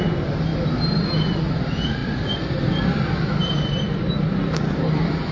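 Motorcycle engines running, a steady low hum under a general outdoor wash, with short high chirps scattered through it and one sharp click near the end.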